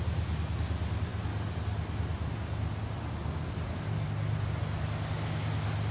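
Ocean surf breaking and washing up the beach: a loud, steady rush under a constant low rumble.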